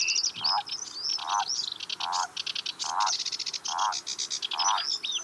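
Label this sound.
frog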